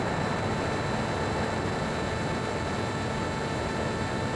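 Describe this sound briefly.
Electric motor and propeller of a HobbyKing Breeze RC glider, recorded by the camera on board in flight.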